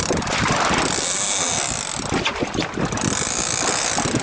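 Big-game trolling reel being cranked hard against a hooked fish: rapid clicking from the reel's gears and ratchet, with two stretches of louder hissy rasping, about a second in and again near the end.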